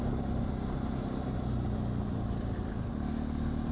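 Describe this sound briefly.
BMW R1200GS flat-twin boxer engine running steadily at low road speed.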